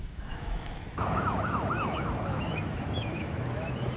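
An emergency-vehicle siren in its fast yelp, the pitch rising and falling several times a second, heard for about a second starting just past the one-second mark over a steady outdoor background hiss. A few short, faint high chirps follow.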